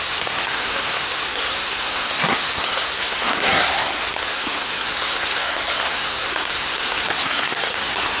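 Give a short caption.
Steady rain falling, an even hiss with many scattered sharper drops ticking through it.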